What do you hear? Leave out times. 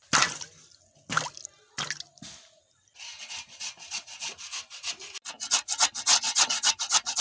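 Radish being grated on a metal hand grater over a steel bowl.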